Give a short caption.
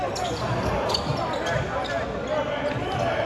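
Live sound of an indoor basketball game: the ball bouncing on the court as players dribble, with players' voices calling out and echoing around the hall.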